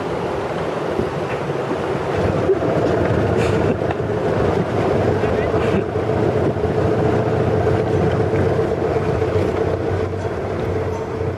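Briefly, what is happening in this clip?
Fast white water rushing steadily around a tandem kayak as two paddlers stroke through the current, with a few short splashes from the paddle blades.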